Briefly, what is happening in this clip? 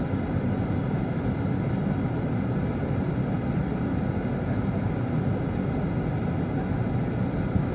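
Steady engine and cabin noise of an airliner moving on the ground, heard from inside the passenger cabin.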